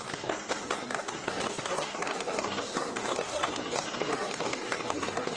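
Audience applause: many people clapping steadily in a dense, even patter.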